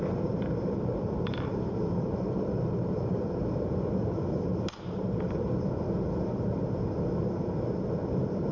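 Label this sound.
hammer and forge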